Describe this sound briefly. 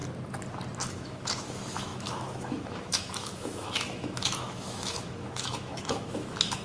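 Close-up eating sounds of a person biting and chewing steamed paneer momos, with many short, sharp mouth clicks throughout. A steady low hum runs underneath.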